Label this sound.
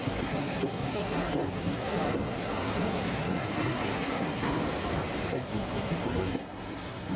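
train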